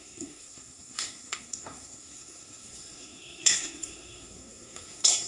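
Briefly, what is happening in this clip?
Wooden spatula scraping and knocking around a nonstick wok in repeated strokes while whole spices and bay leaves sizzle in ghee and oil over a low gas flame.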